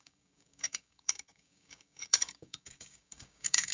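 Small metal carburetor parts, a Linkert float bowl and float assembly, clicking and clinking together as they are handled. The clinks come in scattered single ticks, then a quicker, louder run near the end.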